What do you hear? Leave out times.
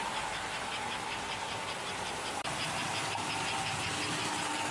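American Flyer S-gauge toy train, a steam locomotive pulling freight cars, running around an oval track: a steady motor whine over a fast, even clicking of the wheels on the rails.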